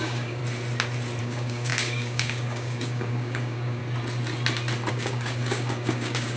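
Plastic bubble-wrap packaging crinkling and crackling in irregular sharp clicks as the tripod bag is pulled out of its cardboard box, over a steady low hum.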